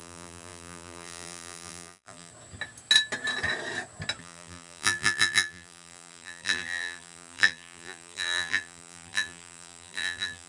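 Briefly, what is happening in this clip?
Metal spoon clinking against a metal cooking pot in quick clusters of ringing strikes as the pot is stirred.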